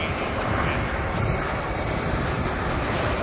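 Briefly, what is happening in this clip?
Turbine engine of a Jet Legend F-16 radio-controlled model jet in flight: a high whine that shifts in pitch.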